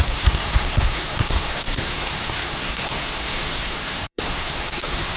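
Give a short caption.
Typing on a computer keyboard: irregular single keystrokes, most of them in the first two thirds.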